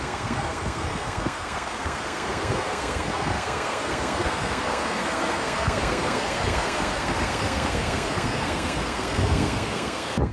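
Mountain river rushing over rocks, a loud, steady rush of water. Near the end it cuts off abruptly to gusts of wind buffeting the microphone.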